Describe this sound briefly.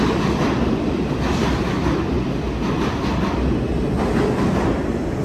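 Bombardier R62A subway train rolling along the rails and slowing to a stop.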